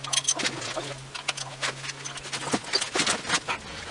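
Scattered clicks and knocks of tools and parts being handled during an oil change, busiest about three seconds in, over a steady low hum that stops about two and a half seconds in.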